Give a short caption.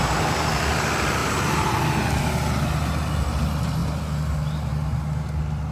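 Steady low rumble of a running motor vehicle engine.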